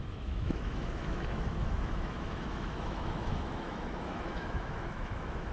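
Steady wind rush on the microphone with road and tyre noise from riding a bicycle on asphalt.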